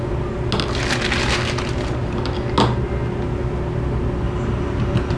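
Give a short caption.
Dough and a rolling pin being handled on a plastic cutting board.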